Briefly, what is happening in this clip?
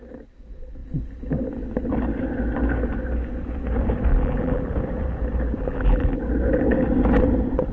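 Muffled underwater rumble and rush of water against a speargun-mounted camera's housing as the freediver swims through a heavy swell.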